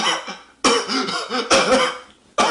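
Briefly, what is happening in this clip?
A man's voice coughing hard in four fits, each a quick run of harsh, rasping coughs.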